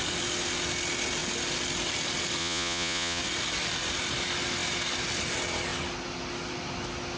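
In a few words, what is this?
hair clipper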